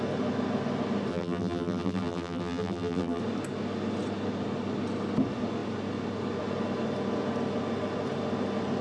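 Metal lathe running steadily with a long-series twist drill cutting a hole through a metal workpiece spinning in the chuck, the drill clearing its swarf freely. A single sharp click sounds about five seconds in.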